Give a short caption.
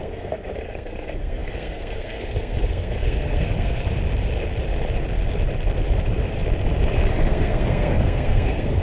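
Trikke Skki's ski blades sliding and carving over cold, hard-packed snow, a steady scraping hiss.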